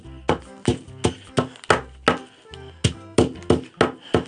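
Old wooden meat tenderizer pounding flowers through a sheet of paper on a glass-topped table. About a dozen sharp knocks come roughly three a second, with a short pause around the middle.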